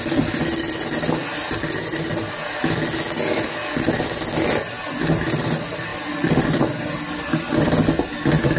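Electric hand mixer running steadily at speed, its twin beaters churning thick cheesecake batter in a glass bowl, with a constant motor whine and brief knocks and clicks every second or so.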